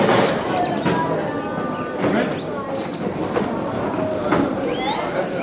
koeln airport, security check - koeln-bonn airport, security check
recorded july 18, 2008.